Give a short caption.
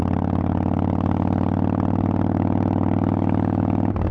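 Harley-Davidson Forty-Eight 1200's air-cooled V-twin through loud Vance & Hines exhaust pipes, heard on the move.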